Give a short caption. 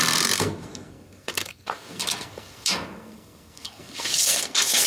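Short bursts of building work on wood, scraping and handling noises with brief tool runs.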